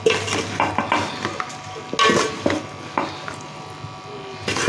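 A long-handled spoon stirring cut flat beans and potato chunks in a masala in a metal pot, with irregular scrapes and knocks against the pot.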